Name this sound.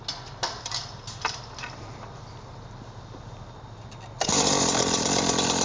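rotary saw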